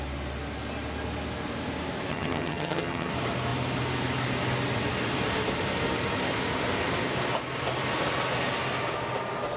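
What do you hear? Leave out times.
Heisei Chikuho Railway 400-series single-car diesel railcar, car 408, approaching and running past close by, its engine note rising over wheel-on-rail noise.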